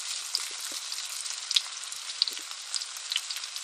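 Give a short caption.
Tofu cubes frying in oil in a skillet over a wood fire.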